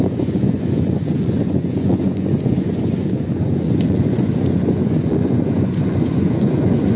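Wind buffeting the microphone of a camera on a moving bicycle: a steady, low rushing noise with no break.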